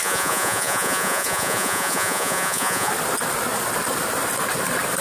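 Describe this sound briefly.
Steady rush of running water, with a few faint sharp clicks or small splashes scattered through it.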